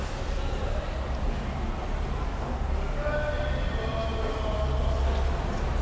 Berlin, Sanderstr. - night sounds
saturday night ambience sanderstr. neukölln berlin
Berlin, Deutschland, 6 November, 23:15